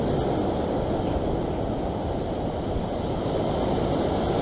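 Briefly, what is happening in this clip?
Ocean surf washing and breaking, with wind buffeting the microphone.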